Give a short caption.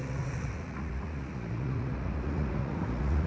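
Two MINI cars, a Roadster and a Coupé, pulling away together from a standing start.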